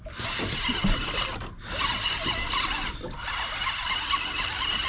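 Fishing reel being cranked to wind in line: a steady whir of fine, rapid gear clicks, broken by three short pauses.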